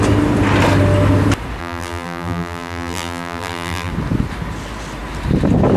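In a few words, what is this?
engine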